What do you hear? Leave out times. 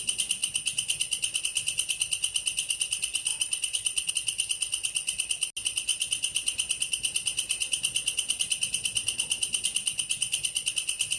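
A katydid (bush cricket, family Tettigoniidae) singing a continuous, rapid, high-pitched buzzing trill, the 'creeeet' call.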